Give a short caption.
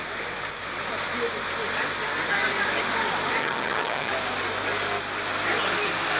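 Indistinct voices of people talking in the background over steady outdoor noise, with a low steady hum throughout.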